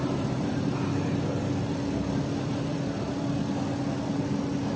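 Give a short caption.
A steady mechanical hum and rushing noise with one constant low tone and no change in level.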